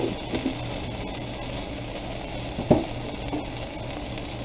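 Butter melting and sizzling in a hot wide metal pan: a steady, fairly quiet frying hiss, with a few brief faint sounds, the clearest about three seconds in.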